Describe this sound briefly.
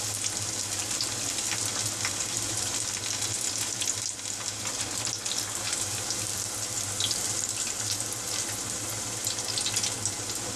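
Tempura eggplant and batter deep-frying in a pot of hot oil: a steady sizzle dotted with many small crackles.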